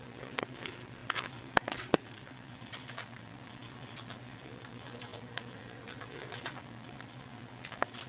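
Office room tone: a steady low hum with scattered sharp clicks of computer keyboard typing, a few louder clicks about a half and one and a half seconds in.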